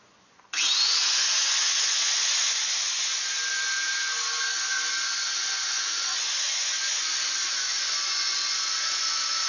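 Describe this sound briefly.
Angle grinder running under load as it cuts excess metal off a Ural motorcycle cylinder.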